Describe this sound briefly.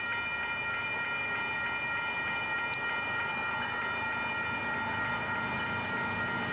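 Railroad grade-crossing signal bells ringing on and on with a steady, unbroken ring.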